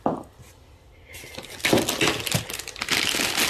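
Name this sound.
plastic bag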